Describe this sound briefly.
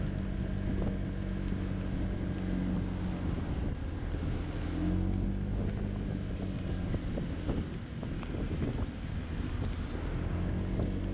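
Honda PCX 125 scooter's single-cylinder four-stroke engine running on the move.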